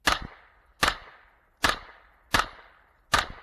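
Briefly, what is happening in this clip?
Handgun shots on an outdoor range: three quick pairs of shots.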